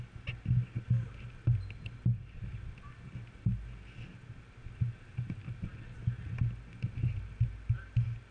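Handling noise from a carried action camera: irregular low thumps and knocks, some with sharp clicks, as it is jostled.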